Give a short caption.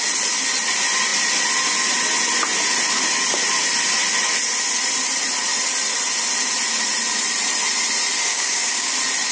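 Sawmill band saw running: a loud, even hiss with a faint steady whine underneath.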